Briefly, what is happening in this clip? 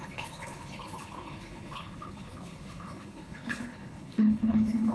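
Fingers scraping leftover food around a stainless steel plate, with faint wet clicks and smacks.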